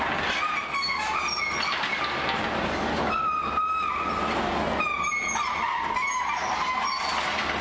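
Steady roar of the open glass furnace, with a series of high metal-on-metal squeals from the pot carriage and its tools being worked at the furnace mouth; the longest, loudest squeal comes about halfway through.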